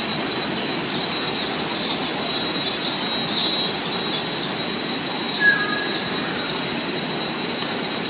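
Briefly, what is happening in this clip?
Tropical outdoor ambience.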